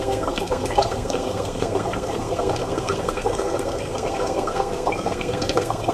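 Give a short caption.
Mutton korma gravy simmering in an uncovered pot as it finishes cooking: a steady bubbling with many small pops and crackles.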